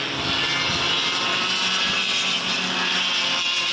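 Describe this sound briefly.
Several cadet go-karts' small two-stroke engines buzzing as they race past, their pitch rising and falling with the throttle through the corners.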